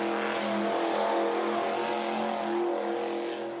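Monster truck engine running loud with a steady, held note and a rushing noise over it.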